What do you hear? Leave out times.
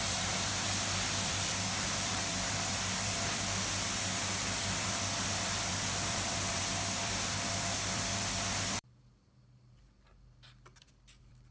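Gravity-feed spray gun spraying paint with compressed air.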